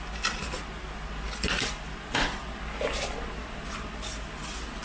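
Oracle cards and their fold-out guide card being handled: several light clicks and rustles, the sharpest about two and a half seconds in, over a faint low hum.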